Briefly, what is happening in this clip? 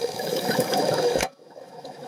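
Muffled underwater sound picked up by a submerged camera: a steady watery hum with a few sharp clicks and knocks, its level changing abruptly a few times.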